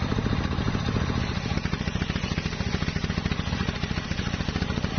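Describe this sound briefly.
Homemade table circular saw ripping waru (sea hibiscus) wood into battens: the large blade cutting steadily through the plank over the constant drone of the motor that drives it.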